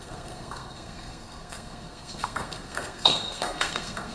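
Doubles table tennis rally: the ball clicking back and forth off the paddles and the table in a quick run of sharp ticks that starts a little past halfway. The loudest tick, about three seconds in, has a short high ping.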